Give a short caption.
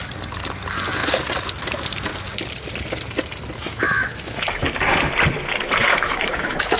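Water splashing and pouring, in several stretches that change abruptly from one to the next.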